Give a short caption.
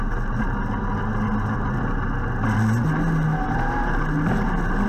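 A restricted micro sprint car's motorcycle engine running, heard from the cockpit.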